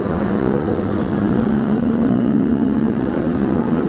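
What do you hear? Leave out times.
Several BriSCA F1 stock cars' V8 engines running hard together, many overlapping revs rising and falling as the pack laps the oval.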